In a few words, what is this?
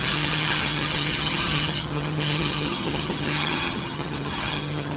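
freight train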